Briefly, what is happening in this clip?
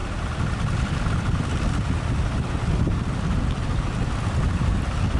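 Strong wind buffeting the microphone over the steady wash of heavy surf breaking on the shore.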